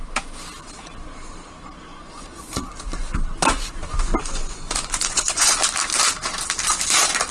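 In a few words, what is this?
card pack wrapper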